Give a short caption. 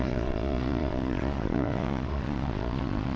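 Motocross dirt bike engine revving, its pitch rising and falling again and again as it is ridden around the track.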